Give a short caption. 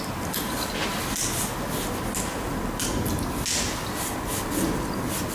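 Scattered light clicks and taps of small metal hex keys being picked up, handled and fitted into the screws of a fiber laser cutting head's QBH connector.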